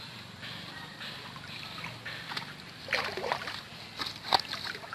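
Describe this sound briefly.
Shallow water sloshing and splashing as a wet mosquito net is handled and its catch tipped into a bucket.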